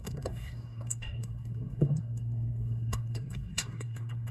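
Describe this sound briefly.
Hand tools clicking and clinking on the drive clutch of a John Deere Gator XUV550: scattered small metal clicks and taps, over a steady low hum.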